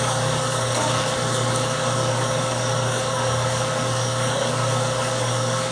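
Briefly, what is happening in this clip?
Steady low electrical hum, with a fainter, higher steady tone above it.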